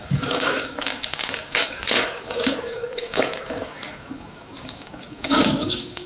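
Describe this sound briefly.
Kindling catching in a wood stove: dry crackling and sharp snaps of burning twigs and sticks, with rustling as the wood is pushed into place by hand.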